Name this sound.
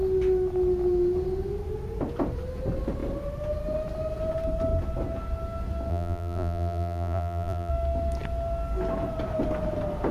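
siren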